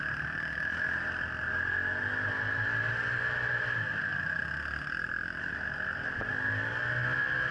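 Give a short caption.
Dirt bike engine running under way.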